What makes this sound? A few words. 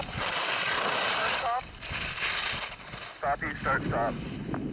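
wind, skis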